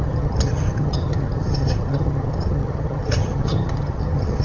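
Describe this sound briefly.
Carving knife slicing into a block of jelutong wood by hand: short, crisp cutting strokes at irregular intervals, with pauses between, over a low steady background hum.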